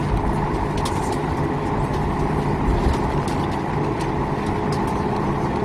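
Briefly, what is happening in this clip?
Boeing 737 MAX 8's CFM LEAP-1B turbofan running at taxi power, heard from inside the cabin as a steady hum with a few faint ticks.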